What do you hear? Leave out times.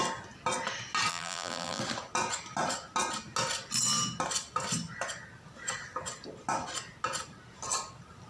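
A utensil scraping thick cake batter out of a stainless-steel mixing bowl, with an irregular run of metal clinks and knocks against the bowl and longer scraping stretches that come in two busy spells.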